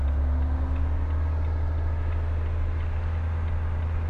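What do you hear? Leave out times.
Truck engine running, heard from inside the cab.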